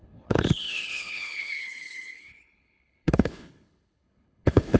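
A Happy Family 'Uncle Sam' 500g 54-shot firework cake firing. A rapid volley of shots about half a second in is followed by a high whistle that falls in pitch and fades over about two seconds. Two more quick volleys of shots come midway and near the end.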